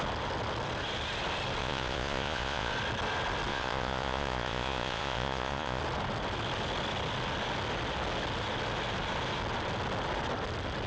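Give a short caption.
Race truck's engine at speed, heard from on board, very loud and rough with the microphone close to overload. Its pitch rises and falls a little as the throttle is worked through the corners.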